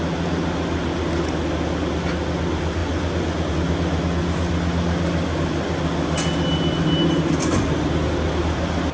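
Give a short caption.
Steady low machinery hum in a tramway station.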